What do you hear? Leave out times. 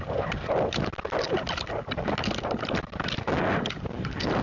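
Wind buffeting a camera mounted on a flying kite, with an irregular, fast clatter of rattles and flaps from the kite and its camera mount as it shakes in the air.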